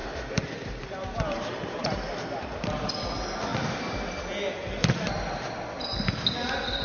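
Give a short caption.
Basketballs bouncing on a wooden gym floor, many bounces following close on one another.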